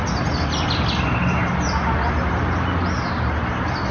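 Small birds chirping: many short, high notes that fall in pitch, coming thick and fast, over a steady low hum.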